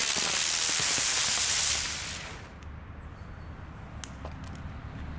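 Smoke-trail firework (Funke Rauchspurgeschwader) hissing loudly as its charge burns and it climbs, the rushing hiss dropping slightly in pitch and cutting off about two seconds in. A few sharp clicks follow.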